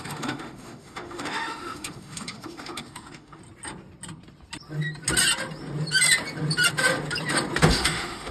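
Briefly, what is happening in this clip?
Irregular metallic clinking and scraping as a hand-crank handle and tool are worked at the front of a Sartaj tractor.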